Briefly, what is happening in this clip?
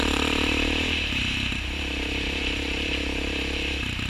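Suzuki LT-Z400 quad's single-cylinder four-stroke engine running hard under throttle.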